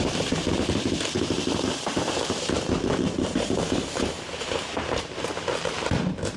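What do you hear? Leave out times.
Fireworks display going off: dense, continuous crackling and popping from firework fountains and cakes launching shells.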